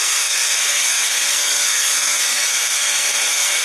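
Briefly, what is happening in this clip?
Angle grinder with a cutting disc slicing through the stainless steel pipe on a large lorry silencer. A few handling knocks come first.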